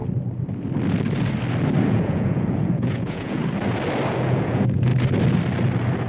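Continuous rumbling roar of bombardment, with the explosions running together rather than standing apart; it swells and grows fuller about half a second in.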